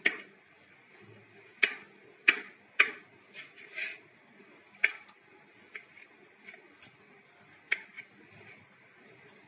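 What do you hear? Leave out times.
A steel knife blade clicking against a ceramic plate as it cuts down through soft steamed dhokla.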